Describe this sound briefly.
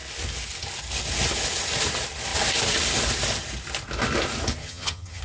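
Plastic retail packaging crinkling and rustling as it is handled, with a few light taps of packages being set down.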